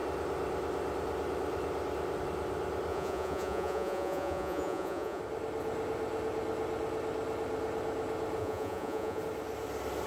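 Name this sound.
locomotive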